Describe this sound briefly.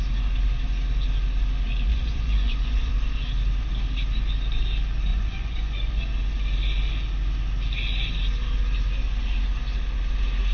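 Deutz DX 4.70 tractor's air-cooled six-cylinder diesel running steadily while driving, with a deep drone heard inside the cab and the cab rattling and hissing above it.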